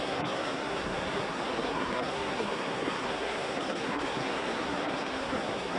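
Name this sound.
river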